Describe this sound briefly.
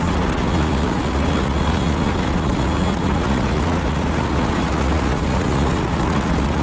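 Wind rushing over the microphone mixed with the TVS Raider's 125 cc single-cylinder engine held at full throttle at about 110 km/h, a loud steady noise.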